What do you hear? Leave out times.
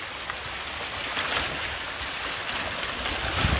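Sea waves washing against the shore rocks as a steady hiss, with wind gusts buffeting the microphone.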